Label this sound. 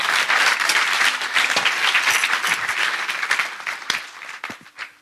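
audience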